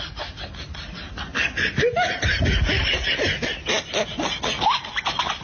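Snickering laughter that breaks into quick, loud laughs about one and a half seconds in, with the pitch sliding up and down.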